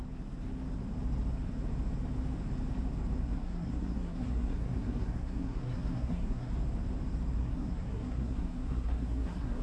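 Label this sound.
engine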